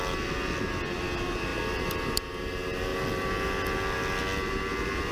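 Kawasaki Ninja 300's parallel-twin engine running hard at race pace, heard from an onboard camera under a heavy rush of wind. The engine note shifts a little under half a second in, and the loudness dips briefly about two and a half seconds in.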